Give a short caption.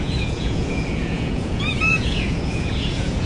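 Outdoor background noise, a steady low rumble.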